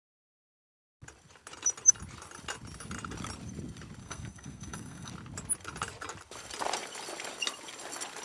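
Silence for about a second and a half, then a hand-pushed Terrateck wheel hoe with its bio-disc weeding attachment working along a crop row. The discs scrape through the soil, with irregular light knocks and clanks from the frame and wheels, and footsteps.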